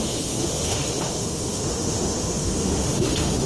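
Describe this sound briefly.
Steady high-pitched chirring of insects such as crickets.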